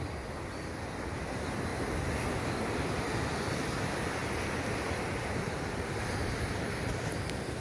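Sea surf washing steadily onto a rocky shore, with wind buffeting the microphone.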